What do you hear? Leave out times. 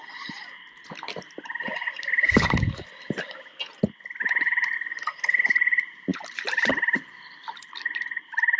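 Frogs calling in a chorus: short high notes repeated over and over, some overlapping. Through it come scattered clicks and a few splashes as a hooked brook trout is reeled in and netted.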